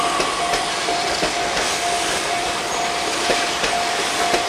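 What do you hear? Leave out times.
Nishitetsu electric train running past on the Tenjin-Ōmuta Line while the level crossing's warning bell rings.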